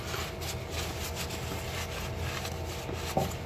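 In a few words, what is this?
handling noise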